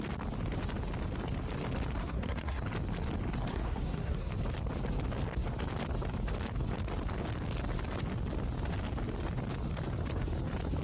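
Wind buffeting the microphone over the steady drone of a motorboat's engine running at towing speed and the rush of its wake, heard from on board the moving boat.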